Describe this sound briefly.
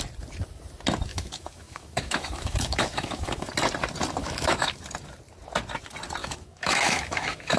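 Pickaxe and long-handled hand tools striking and scraping through loose stone rubble: irregular sharp knocks, with broken stones clinking and clattering.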